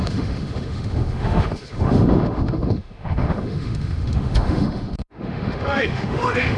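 Strong gusting wind buffeting a GoPro's microphone, a loud, rough low rumble that eases briefly a couple of times and cuts out for an instant about five seconds in.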